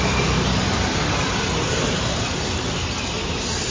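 Steady low rumble of street traffic, with a faint click near the end.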